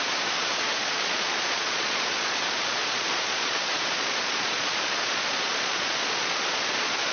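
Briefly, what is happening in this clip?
Staged-combustion-cycle liquid rocket engine of about 9 tonnes thrust firing in a static hot-fire test, in its steady burn: a constant rushing noise of the exhaust that holds the same level and pitch throughout.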